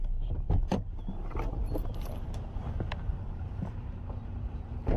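Low steady rumble of a running vehicle, broken by a few sharp knocks and rattles: two about half a second in, one near the middle and the loudest near the end.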